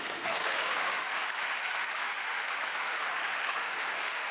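Audience applauding, the clapping swelling about half a second in and then carrying on steadily.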